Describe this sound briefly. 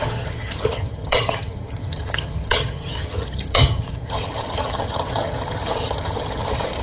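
Kitchen sounds in a sequence. First a spoon clinks a few times against a glass measuring jug as miso paste is stirred into water.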